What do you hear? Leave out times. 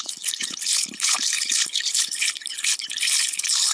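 Clothes being hand-washed in a basin of soapy water: wet scrubbing, sloshing and squelching in uneven bursts.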